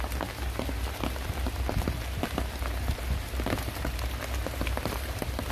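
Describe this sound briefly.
Rain falling on an umbrella held just overhead: a steady hiss of rain with many irregular, sharp drop hits on the fabric close by.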